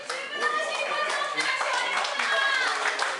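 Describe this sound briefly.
Audience applauding with many hand claps, with voices talking and calling out over the clapping.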